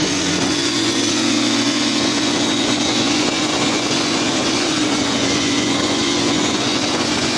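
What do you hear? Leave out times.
Quad bike engine running at a steady speed under way.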